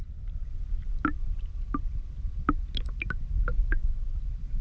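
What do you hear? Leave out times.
Creek water heard by a camera dipped beneath the surface.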